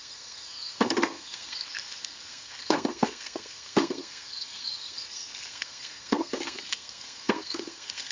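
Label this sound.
chopping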